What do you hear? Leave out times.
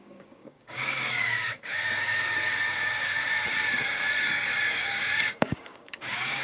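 Lego linear actuators driven by small electric motors, turning to work the lift's pulleys: a steady geared whine.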